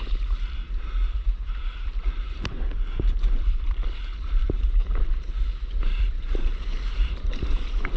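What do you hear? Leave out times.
Wind rumbling on the microphone just above open sea, with water sloshing and splashing and a scattered knock now and then.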